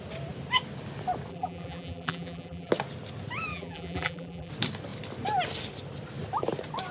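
Small children making short high-pitched squeals and whines a few times, over scattered clicks and scrapes of a toy plastic shovel and snow clumps on the pavement.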